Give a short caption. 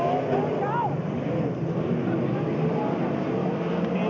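Several V8 sprint cars running around a dirt oval, their engine note swelling and falling in pitch as they pass.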